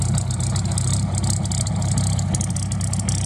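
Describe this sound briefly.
Spitfire's Rolls-Royce Merlin V12 engine running at low power as the aircraft taxis, with the propeller turning.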